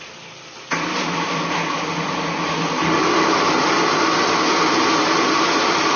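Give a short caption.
A loud, steady whirring noise from a running electric appliance motor.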